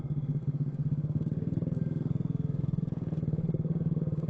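Automatic scooter engine running at a low, steady speed with an even pulsing as the scooter rolls slowly along the path.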